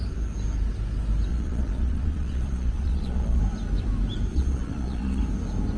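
Outdoor ambience: a steady low rumble of wind on the microphone, with faint bird chirps and a thin high tone repeating about once a second.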